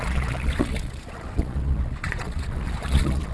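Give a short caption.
Dragon boat paddles dipping and pulling through the water in slow strokes with long pauses between them.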